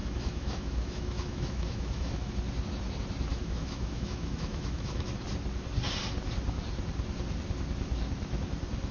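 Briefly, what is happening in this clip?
Faber-Castell Polychromos coloured pencil scratching across sketchbook paper in runs of quick, short strokes with brief pauses, over a steady low hum.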